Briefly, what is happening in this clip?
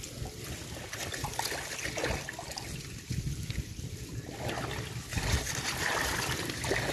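Shallow canal water sloshing and trickling, with many small irregular splashes, as people wade and search the bank holes by hand for fish.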